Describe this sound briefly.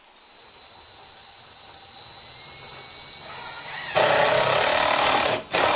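Power tool running.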